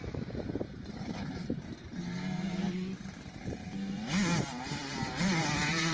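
KTM 150 SX two-stroke motocross bike's single-cylinder engine running and revving, with two sharp rising revs about four and a half and five and a half seconds in, then falling off and fading near the end as the bike moves away.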